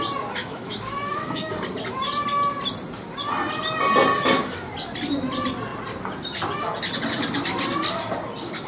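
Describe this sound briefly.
Birds calling in a bush.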